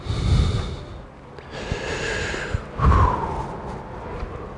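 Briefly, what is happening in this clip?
A man breathing and sniffing close to the microphone, in a few short hissy bursts.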